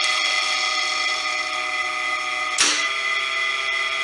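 Small three-phase induction motor, running on a single-phase supply with a capacitor, humming steadily on a star-delta starter. About three seconds in, a sharp contactor clack as the timer switches the starter from star to delta, and the motor's hum changes after it. In delta it runs smoother.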